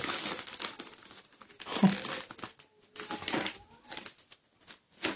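Plastic courier mailer bag bound with packing tape crinkling and rustling in irregular bursts as hands turn it over and work at it to get it open.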